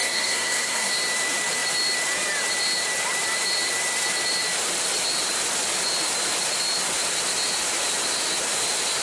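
Waterfall cascading over rock close to the microphone: a loud, steady rush of splashing, falling water.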